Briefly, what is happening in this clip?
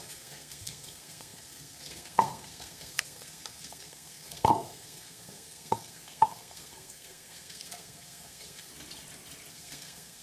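Sharp pops of acetylene and chlorine gas bubbles reacting in flashes under the water of a tall graduated cylinder, over a steady bubbling hiss.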